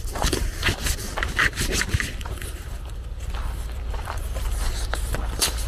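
Footsteps on a dirt and gravel road, a series of irregular crunching scuffs, mostly in the first half, with one sharp loud click near the end.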